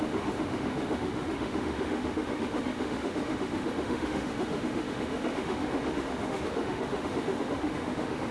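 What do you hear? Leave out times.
Electric commuter train heard from inside the car while running between stations: a steady rumble of wheels on the rails.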